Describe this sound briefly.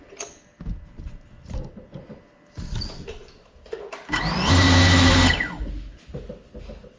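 FPV quadcopter crashed on a tiled floor.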